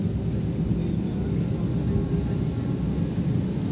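Cabin noise of an Airbus A320 in flight: a steady low rumble that holds at one level throughout.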